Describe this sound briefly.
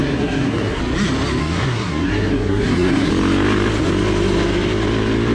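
KTM 450 SX-F's single-cylinder four-stroke engine heard from on the bike, racing on a motocross track: the revs climb and drop over and over as the throttle is opened and rolled off.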